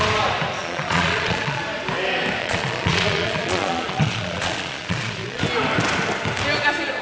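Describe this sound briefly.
A ball bouncing repeatedly on a sports-hall floor, with indistinct chatter of several voices in the hall.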